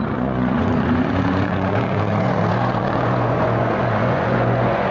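Morgan Aero sports car's BMW V8 engine running hard as the car drives by. The note rises briefly, holds steady, then cuts off suddenly near the end.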